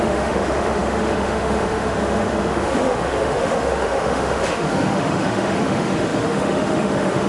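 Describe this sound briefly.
CNC machine spindle running an inertia-actuated back spotfacing tool (Steiner flywheel-style Autofacer), cutting metal at the back of a bore: steady machining noise.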